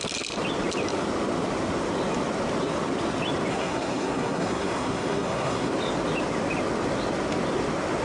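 Steady rush of shallow river water flowing around the spot, with a short bright clatter at the very start and a single click about half a second in. A few faint high chirps come through the water noise.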